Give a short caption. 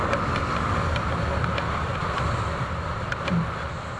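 CFMoto 250NK motorcycle ride heard from an on-bike action camera: engine running with heavy wind rush on the microphone while moving.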